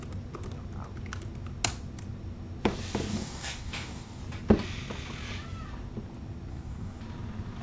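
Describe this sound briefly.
Computer keyboard typing: irregular, scattered key clicks over a steady low hum.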